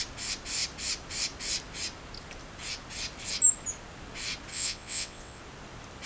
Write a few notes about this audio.
Light winds and birds at Poerto Yartou shore, wind SW 4 km/h. The son of Swiss immigrants, Alberto Baeriswyl Pittet was founding in 1908 the first timber venture in this area: the Puerto Yartou factory.